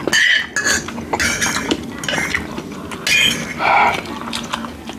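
Fork and spoon clinking and scraping against a plate as noodles are scooped up, with several short clicks and a few louder noisy scrapes.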